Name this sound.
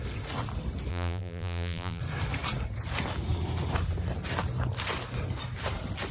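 footsteps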